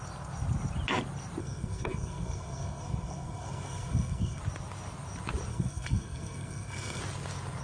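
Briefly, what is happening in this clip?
Insects trilling steadily in a high, pulsing chorus, over wet squelching and sloshing as bare feet and hands work through shallow mud.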